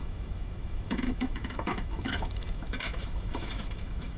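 A few faint, sparse taps and clicks, about five in the middle stretch, as a wooden board and a metal square are set in place on a cabinet frame on the workbench.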